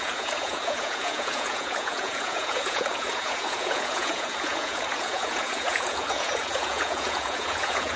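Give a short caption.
River water running steadily in a shallow stream, an even rushing babble with no pauses.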